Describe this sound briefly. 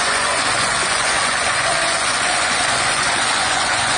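Small waterfall cascading over rocks into a pool: a steady rush and splash of water.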